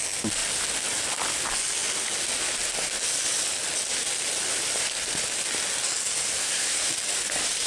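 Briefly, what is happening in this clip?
Seasoned boneless chicken leg pieces sizzling on a wire grill grate over wood embers, with scattered crackles and pops. The sizzle swells louder in stretches as pieces are laid on and turned.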